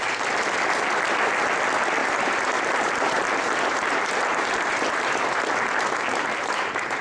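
Audience applauding in a large banquet hall, a dense, steady clapping that starts at once and dies away near the end.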